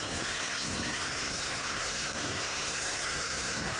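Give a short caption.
Ginger-garlic paste sizzling in hot oil in a wok.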